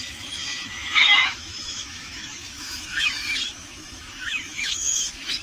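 Wild birds calling over a steady background hiss. The loudest is a short, noisy call about a second in, followed by several quick calls that slide down in pitch.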